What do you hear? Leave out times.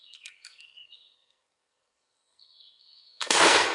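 Steel ramrod clinking and scraping against the barrel and stock of a flintlock M1786 French light cavalry musketoon as loading is finished.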